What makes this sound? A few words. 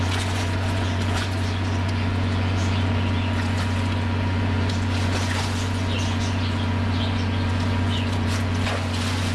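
hum and splashing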